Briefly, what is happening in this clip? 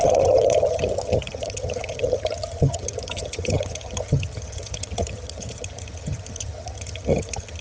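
Muffled water sloshing and bubbling around a camera held underwater, coming in irregular surges.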